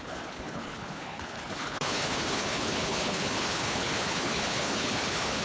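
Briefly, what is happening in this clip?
Flash-flood water rushing down a desert wash, the flow behind a debris plug.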